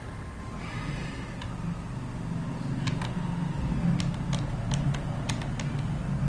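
Computer keyboard keys clicking as a short line of code is typed: about ten separate key presses, starting about halfway in, over a steady low hum.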